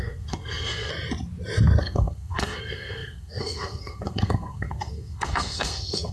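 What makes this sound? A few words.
footsteps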